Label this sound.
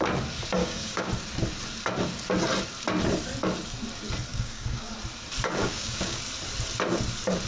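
frying pan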